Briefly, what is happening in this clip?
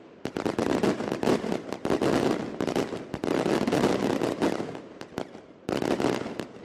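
Daylight fireworks battery.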